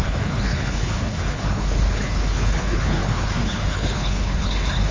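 Outdoor background noise: a steady low rumble, with faint short high chirps from birds now and then.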